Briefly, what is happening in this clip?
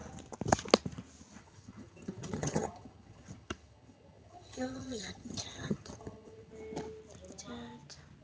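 A child's voice making a few short wordless sounds, between knocks and rubbing of a camera handled close to its microphone.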